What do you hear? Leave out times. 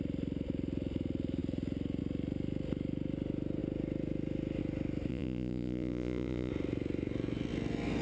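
Dirt bike engine running steadily as it pulls through deep snow.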